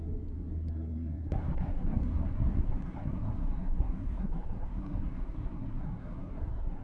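Fishing boat's diesel engine running with a steady low drone. About a second in, a rough rushing noise comes in suddenly over the drone.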